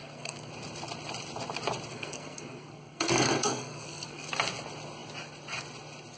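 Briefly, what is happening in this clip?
Hands pulling apart the tangled roots and soil of a clump of chili pepper seedlings: soft rustling of leaves and crumbling soil.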